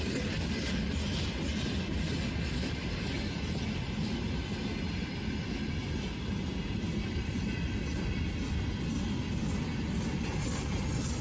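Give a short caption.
Freight train wagons rolling past on the rails: a steady rumble with the clatter of wheels over rail joints.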